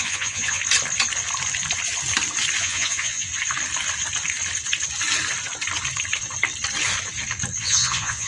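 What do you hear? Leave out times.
Thick Balinese spice sauce with chicken feet and heads cooking in a wok: a steady sizzling hiss full of small crackling pops while it is stirred with a metal spoon.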